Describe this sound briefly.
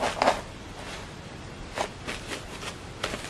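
Foam packing inserts being handled and pressed into a cardboard shipping box.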